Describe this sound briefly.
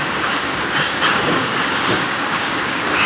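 Freight cars of a long mixed train, tank cars and covered hoppers, rolling past: a steady rumble and hiss of steel wheels on rail, with a few sharp wheel clacks spread unevenly through it.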